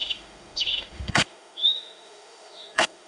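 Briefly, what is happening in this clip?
Machete blade chopping into dry wood, sharp single strikes at irregular intervals, among repeated calls of birds.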